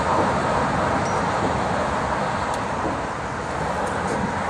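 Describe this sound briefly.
Steady outdoor background noise, an even hiss with no distinct source, with a few faint light ticks.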